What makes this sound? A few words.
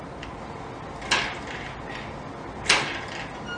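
motorcycle kickstart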